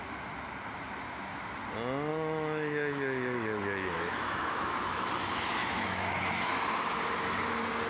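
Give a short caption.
Road traffic on a town street: cars and a light truck passing.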